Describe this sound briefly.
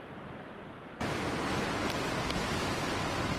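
Lake Superior storm waves crashing and surging against a rocky shore: a continuous rush of surf.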